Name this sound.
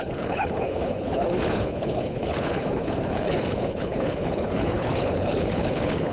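dog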